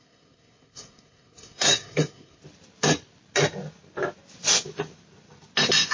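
A spatula knocking and scraping in a frying pan while food is dished onto a plate: a string of separate clinks, then a quicker run of clatter near the end.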